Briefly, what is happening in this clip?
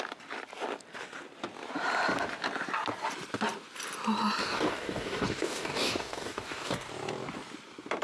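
Footsteps crunching on frozen snow around a frost-covered Chevrolet Lanos, with scrapes and clicks of handling.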